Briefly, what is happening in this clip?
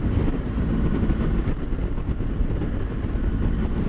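BMW R1250 GS boxer-twin engine running steadily while the motorcycle is ridden at speed, over a heavy low rumble.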